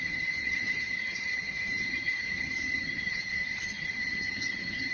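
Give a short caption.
Insects trilling steadily in the vegetation, a continuous high-pitched tone that does not let up.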